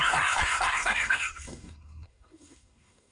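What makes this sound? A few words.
laughter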